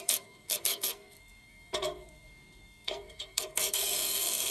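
MIG welder spot-welding a steel repair patch into a classic Mini's rear wheel arch. A run of short separate welding blips, then a steady weld of just over a second near the end.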